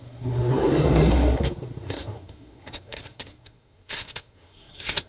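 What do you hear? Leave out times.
Crepe-paper lily flowers being handled and set down on a table: a scatter of sharp paper crinkles and light taps.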